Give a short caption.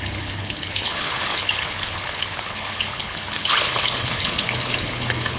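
Chilli-marinated prawns frying in hot oil in a nonstick pan.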